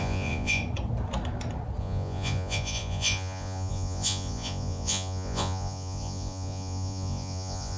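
Sparse sharp metallic clicks and clinks, about six of them, some ringing briefly, as nuts are tightened underneath a motorcycle engine. A faint high steady buzz starts about three seconds in and stops shortly before the end.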